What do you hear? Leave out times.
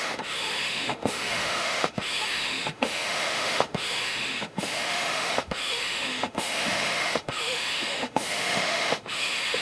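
Double-action hand air pump being worked in steady strokes to inflate a float tube's main bladder: a rhythmic hiss of air and rubbing of the piston.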